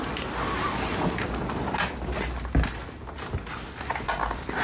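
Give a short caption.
Cardboard shipping box and its packing being torn open and rummaged through: steady rustling and crackling, broken by several sharp knocks.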